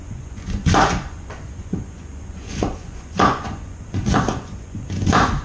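Paring knife cutting apples into eighths on a cutting board: a series of sharp knocks as the blade goes through and hits the board, roughly one a second.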